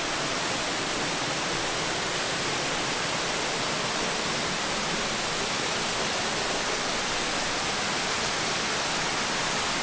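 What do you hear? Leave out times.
Rushing water, a steady and unbroken rush.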